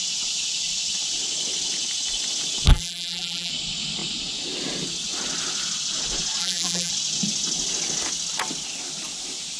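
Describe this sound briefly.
Steady high-pitched insect chorus from the pond's surroundings, broken by two sharp knocks.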